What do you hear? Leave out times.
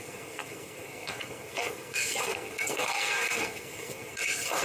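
Steel spoon stirring and scraping semolina as it fries in a steel pot, in irregular strokes with sharp clinks of spoon against the pot.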